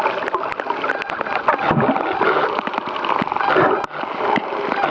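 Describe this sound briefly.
Water gurgling and splashing around a camera held just under the sea surface, with scattered sharp clicks.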